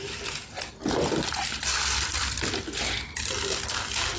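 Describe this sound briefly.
Paper bag of bird seed crinkling and rustling as handfuls of seed are scooped out by hand, with small irregular clicks and rattles.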